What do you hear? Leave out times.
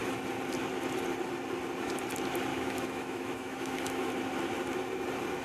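Hot potato soup bubbling in a copper-coloured square pan as a fork stirs the cornstarch slurry through it, with a few faint ticks of the fork and a steady low hum underneath.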